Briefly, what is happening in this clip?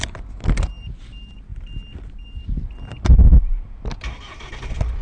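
Key clicking into the ignition of a Mahindra Scorpio BS6 and a row of short dashboard warning beeps.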